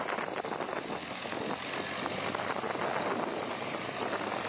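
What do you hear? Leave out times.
P-51 Mustang's propeller-driven V12 piston engine running steadily at low power, with wind buffeting the microphone.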